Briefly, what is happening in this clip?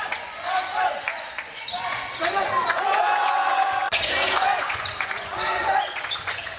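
A basketball bouncing on a hardwood gym floor during live play, with players and spectators calling out, all echoing in a large sports hall.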